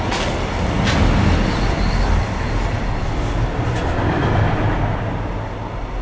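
Freight train of tank wagons passing on the tracks, a steady low rumble and rolling noise heard from inside the building, with two sharp clicks within the first second or so.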